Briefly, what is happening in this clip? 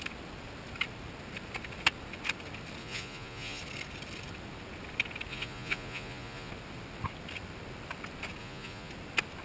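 Scattered light clicks and taps of metal parts and tools being handled on a steel welding table.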